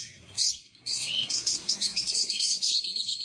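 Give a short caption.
Many caged lovebirds, cockatiels and finches calling together: a dense chatter of short, high chirps overlapping one another.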